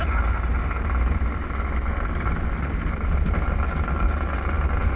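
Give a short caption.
Luge cart rolling fast down a concrete track: a steady low rumble from the ride, with a thin whine that comes and goes.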